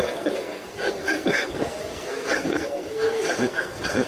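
A congregation laughing and chuckling, with scattered murmured voices.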